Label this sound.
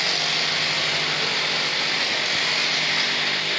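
power tool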